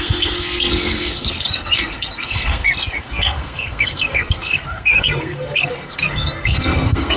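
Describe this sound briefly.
Surrounding birds chirping and calling in many short notes.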